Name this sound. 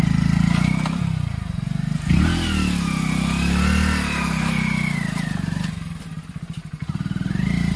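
motorcycle engine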